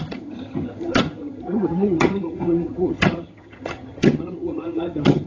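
Machete chopping butchered meat on the ground, six sharp strikes about once a second, with voices talking in the background.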